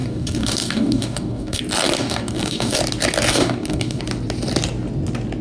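Foil trading-card pack wrapper being torn open and crinkled by hand, in several short rips and rustles, the loudest about one and a half seconds in.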